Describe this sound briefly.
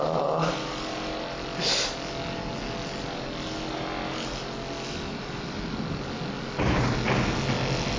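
Handheld percussive deep-tissue massage gun running against chest muscle with a steady motor hum.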